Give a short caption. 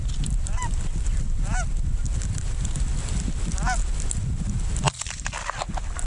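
Wind buffeting the microphone in a steady low rumble.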